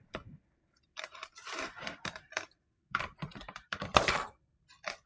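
A silicone spatula scraping and tossing dough pieces around a plastic mixing bowl in short, irregular scrapes and clicks, coating them in the sprinkled cinnamon mix.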